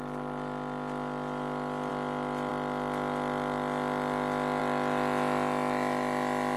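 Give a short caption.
Car speaker humming a steady low buzz with many overtones as the voltage across it is raised from about 6 to nearly 40 volts; the hum grows steadily louder as the voltage climbs.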